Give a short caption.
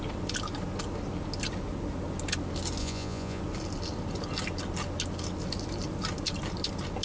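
Close-up chewing of crispy fried chicken: irregular sharp crunches and crackles of the breading between the teeth, over a steady low hum.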